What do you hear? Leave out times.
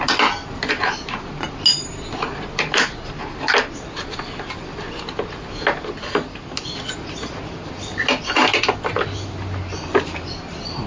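Scattered metallic clicks and clinks of small engine parts being handled: a decompression valve being fitted to a Victa two-stroke lawnmower engine. Some come in quick clusters of several.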